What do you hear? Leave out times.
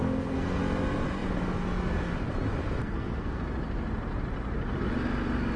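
Ducati DesertX Rally's 937 cc L-twin engine running while riding in traffic.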